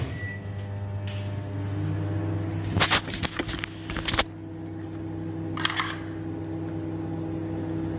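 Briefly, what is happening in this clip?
Microwave oven running with a steady electrical hum, heating milk.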